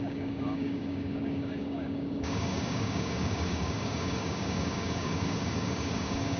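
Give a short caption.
A C-17 Globemaster III's jet engines running on the ground, heard from inside its open cargo hold as a steady rushing noise with a constant hum.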